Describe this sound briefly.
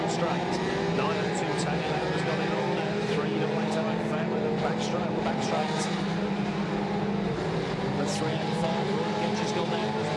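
Engines of a field of banger racing cars running and revving together, pitches rising and falling as they race, with frequent short sharp knocks and bangs from car-to-car contact.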